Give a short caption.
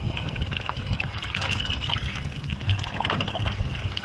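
Lake water lapping and sloshing around a camera held at the surface by a swimmer, with scattered small splashes as mallards paddle close by.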